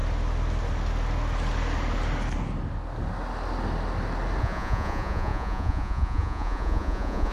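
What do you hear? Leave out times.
Volvo motor grader's diesel engine running steadily under load, with gravel scraping and crunching under the moldboard blade and tyres as it grades.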